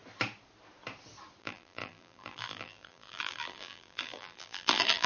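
A stainless-steel rice ring mould with its press plunger being lifted off a ceramic serving plate and put down: a run of metal clicks and clinks, then scraping and clattering, loudest near the end.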